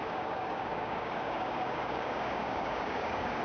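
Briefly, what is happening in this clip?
BR Class 45 'Peak' diesel locomotive 45132.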